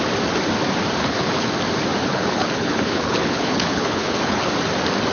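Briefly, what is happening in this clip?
Creek water rushing steadily over rocks, an even rush with no letup.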